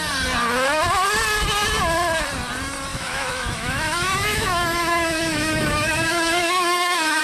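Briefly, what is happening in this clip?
Nitro RC truck's small two-stroke glow-fuel engine revving.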